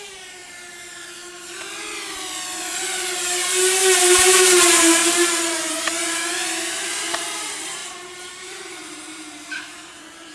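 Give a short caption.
Walkera Rodeo FPV racing quadcopter's motors and propellers whining, the pitch wavering up and down with the throttle.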